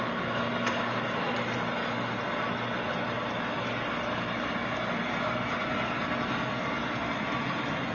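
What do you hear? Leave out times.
Restored antique Royal #5 gas-fired peanut roaster running with its burner lit: a steady mechanical hum and rumble that does not change.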